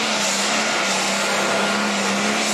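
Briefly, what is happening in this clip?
A competition pulling engine at full throttle during a pull, running at a steady high pitch under a heavy rushing noise.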